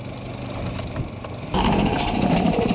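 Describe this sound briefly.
SnowDog tracked snow machine's small gas engine running steadily while towing a sled over snow, with many small ticks.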